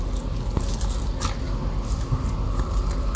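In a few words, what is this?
cats eating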